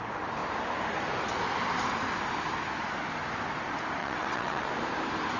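Road traffic noise from cars on a multi-lane street, a steady rush that swells slightly about two seconds in.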